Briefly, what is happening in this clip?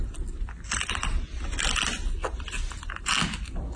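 A baby monkey biting and chewing dried red jujubes close to the microphone: an irregular run of small clicks.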